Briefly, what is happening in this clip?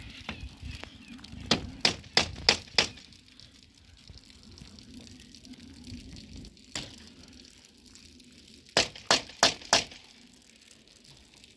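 Sharp knocks of a hand tool striking concrete curb blocks and stones.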